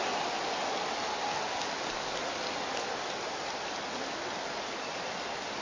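Large audience applauding, the clapping slowly dying down.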